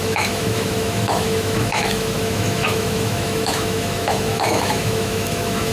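A spatula clinking lightly against a glass bowl while chopped strawberries are scraped out of it: about eight small, irregular taps, each with a brief glassy ring.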